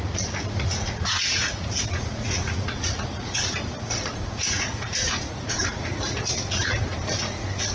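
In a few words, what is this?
footsteps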